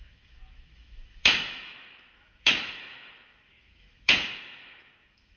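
Three pistol shots, spaced about a second to a second and a half apart, each ringing with echo in an enclosed indoor range.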